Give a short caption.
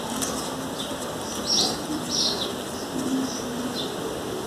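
Small birds chirping in short, scattered high calls, with a dove cooing faintly and low between them.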